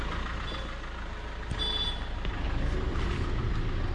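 Street traffic: a steady low rumble of vehicles, with a few short high-pitched beeps, the clearest about two seconds in.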